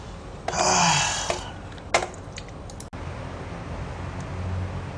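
A man lets out a loud, breathy sigh with a falling voice. About two seconds in comes a single sharp click, then a few faint clicks, and a low hum builds near the end.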